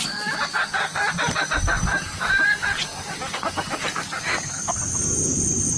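Chickens and roosters clucking and calling in a quick run of short calls. About five seconds in these give way to the low rush of a creek and a steady high insect drone.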